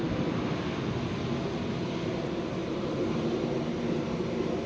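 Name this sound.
jet airliner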